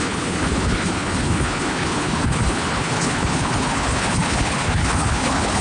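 Shallow rocky stream and small waterfall rushing steadily, a continuous hiss, with wind buffeting the microphone in uneven low rumbles.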